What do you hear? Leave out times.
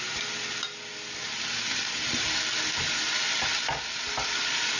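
Onions and cauliflower rice sizzling as they stir-fry in a nonstick pot, with a spatula clicking and scraping against the pot again and again.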